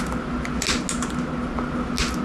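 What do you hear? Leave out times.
Flush cutters snipping off the excess ends of Cat6 wire conductors, one after another.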